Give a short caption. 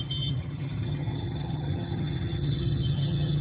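Busy city road traffic heard from a moving vehicle: a steady engine and road hum.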